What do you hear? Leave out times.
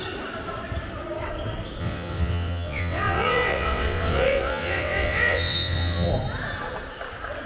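Handball game sounds echoing in a large sports hall: players calling out to each other, the ball bouncing on the wooden floor, and a few brief high squeaks of sneakers on the parquet.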